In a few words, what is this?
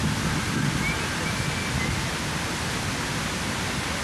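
ambient noise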